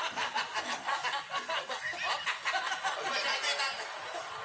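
TV variety-show audio playing through a smartphone's small speaker: people talking and laughing.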